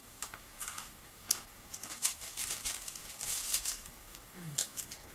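Plastic biscuit-packet wrapper being picked and torn open by hand, crinkling in short, irregular rustles.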